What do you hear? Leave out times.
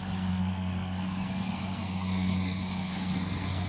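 Kubota DC-70 rice combine harvester's diesel engine running with a steady low hum, growing gradually louder.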